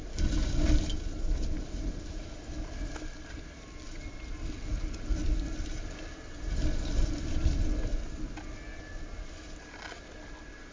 Dungeness, Romney Marsh, UK - Blustery Resonance
Miniature microphones inside plastic waste on the beach. Wind.
England, United Kingdom, 17 September 2010, 17:18